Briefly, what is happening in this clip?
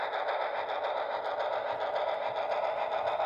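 Model freight train rolling past on the track: a steady, dense whir and rattle of the model locomotive's motor and gearing and many wheels clicking over the rails.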